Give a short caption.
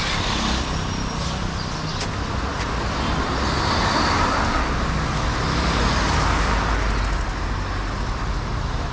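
City street traffic: cars passing one after another, the noise swelling and fading as each goes by.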